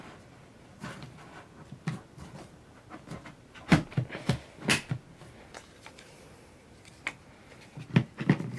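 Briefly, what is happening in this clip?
Plastic parts of a Miele S6 canister vacuum being handled and fitted together: scattered sharp clicks and knocks, with short stretches of paper rustling.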